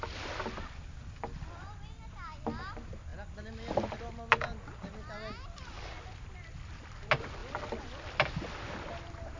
Sound effects > Human sounds and actions
250821 071947 PH Fisherman folding fishnet in bangka
Fisherman folding fishnet in a Bangka. I made this recording in the morning, in Tacligan (near San Teodoro, Oriental Mindoro, Philippines), while a fisherman was folding a fishnet in his Bangka (small wooden outrigger canoe), in order to be ready to go fishing. In the background, sea waves, cicadas, some birds, and sounds from the surroundings. Recorded in August 2025 with a Zoom H5studio (built-in XY microphones). Fade in/out applied in Audacity.
Philippines, sea, beach, voices, men, cicadas, people, fisherman, boat, fish, atmosphere, children, fisher, fishing, fishnet, morning, soundscape, waves, birds, fishermen, Tacligan, village, Bangka, field-recording, ambience